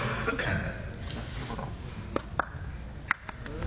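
Room noise of a panel audience in a hall, with a short cough near the start and several sharp clicks in the second half.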